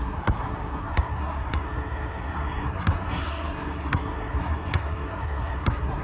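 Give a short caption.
Rubber basketball bounced on an asphalt court.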